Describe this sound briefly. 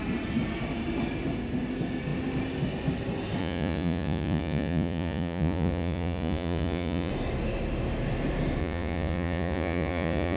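Stockholm metro C14 car accelerating away from a station, heard from inside the car. The traction motors' whine rises steadily in pitch while the wheel-on-rail running noise builds into a loud, deep rumble as speed increases.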